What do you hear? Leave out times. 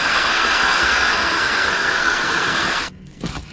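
Squeegee and gloved hands scraping and rubbing over wet window tint film on car door glass, with plastic sheeting crinkling and many scattered clicks and taps.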